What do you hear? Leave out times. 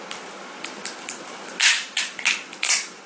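Crab leg shells cracking under a metal seafood cracker.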